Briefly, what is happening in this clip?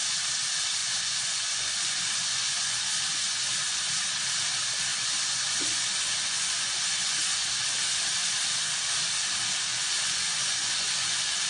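Steady hiss of a pot of water heating toward a simmer on a lit gas burner.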